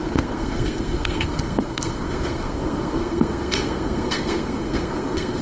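52-inch Hunter Grand Lodge ceiling fan running, a steady low noise, with a handful of short light clicks scattered through it.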